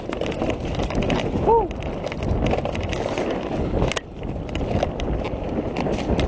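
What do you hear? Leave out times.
Orbea mountain bike riding down a dry dirt singletrack: tyres crunching steadily over fallen leaves and dirt, with a constant clatter and rattle as the bike bumps over roots and stones.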